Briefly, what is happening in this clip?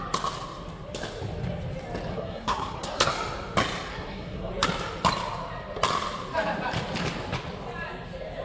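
Pickleball paddles striking a hard plastic ball: sharp pops at irregular intervals, some in quick rallies and some farther apart, echoing in a large gym hall, over a steady murmur of voices.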